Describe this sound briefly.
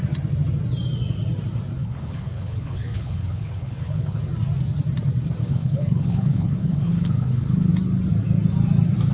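Outdoor ambience: a steady low rumble under a constant high-pitched hum.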